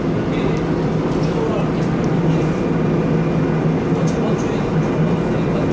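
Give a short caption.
Interior of a Seoul Line 1 electric commuter train running along the line: a steady rumble of wheels on rail and a constant low motor hum, with a few faint clicks.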